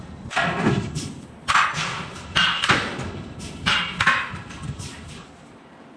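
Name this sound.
forging hammer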